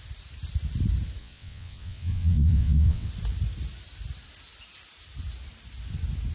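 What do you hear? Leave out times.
Insects chirping in a steady, fast-pulsing high drone over irregular low rumbles.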